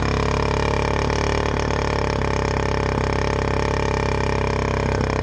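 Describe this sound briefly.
Two-stroke outboard motor with its cowling off, running steadily on a fuel mix dosed with Sea Foam to clean its carburetors.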